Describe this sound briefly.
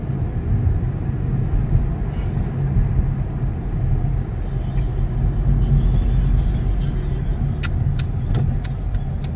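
Car interior while driving: a steady low rumble of engine and road noise.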